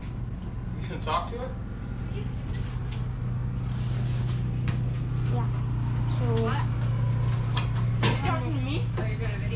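An engine running steadily, a low hum that grows a little louder about three and a half seconds in, with voices talking in the background.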